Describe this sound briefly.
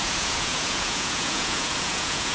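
Steinsdalsfossen waterfall pouring steadily: a loud, even rush of falling water.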